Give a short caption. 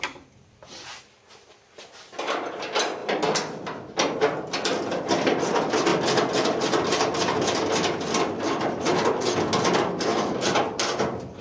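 Hand ratchet clicking as it runs a bolt down on a hood-prop bracket: a few single clicks.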